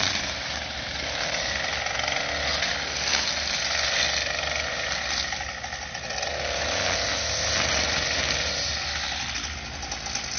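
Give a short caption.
Echo SRM-230 two-stroke string trimmer running at cutting speed, its line working through weeds and grass down to bare dirt.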